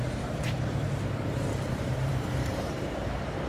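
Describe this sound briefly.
Street traffic with city buses and cars running past: a steady engine hum and road noise.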